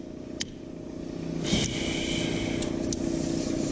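A large engine running at a steady idle, with a few sharp clicks near the start. About two seconds in, a tape measure blade rasps out of its case for about a second.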